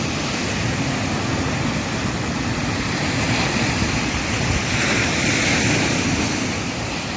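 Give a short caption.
Ocean surf breaking and washing up a sandy beach.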